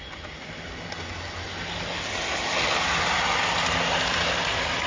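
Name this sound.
model train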